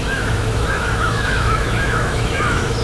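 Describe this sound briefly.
Outdoor birdsong: many birds chirping and calling in short, irregular phrases over a steady low rumble.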